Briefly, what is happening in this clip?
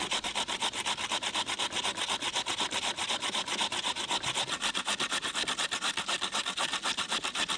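Potato being grated on a metal box grater into an enamel bowl.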